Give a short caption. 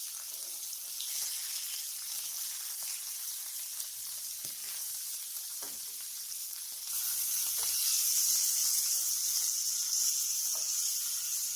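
Small whole fish sizzling as they fry in oil in a nonstick pan.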